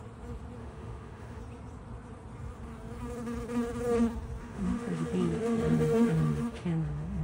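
Honey bees buzzing as they fly around their hive entrances. From about three seconds in the hum grows louder as bees pass close by, rising and falling in pitch.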